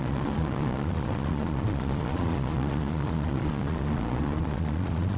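Steady city traffic ambience: a low, continuous rumble of vehicles with a street-noise hiss over it.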